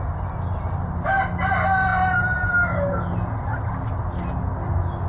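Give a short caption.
Young domestic turkeys calling while they peck at grass.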